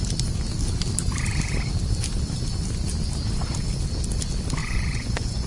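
Campfire crackling and popping, with a steady high drone of cicadas that pulses a couple of times a second. Twice a short, rasping animal call sounds, about one and a half seconds in and again near the five-second mark.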